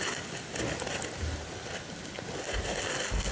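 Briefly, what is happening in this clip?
Wood-shaving nest bedding rustling and crackling as hamster pups shift and climb over one another.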